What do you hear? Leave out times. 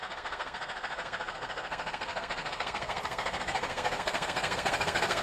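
Steam locomotive 3801, a NSW 38 class Pacific, working at speed with fast, even exhaust beats.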